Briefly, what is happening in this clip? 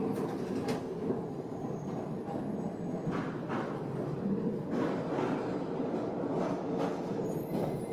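A 1928 Milan "Peter Witt" streetcar rolling along its rails, heard from on board: a steady, dense running noise of the car on the track with a few sharp knocks.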